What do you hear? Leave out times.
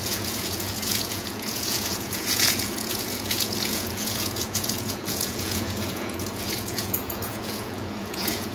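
Aluminium foil crinkling and crackling as it is handled and folded around a rolled egg roll, with many small crackles throughout.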